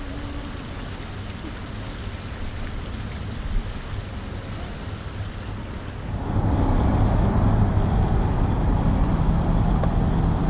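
Wind buffeting the microphone outdoors: a steady rushing rumble that becomes much louder and deeper about six seconds in, with a single click near the end.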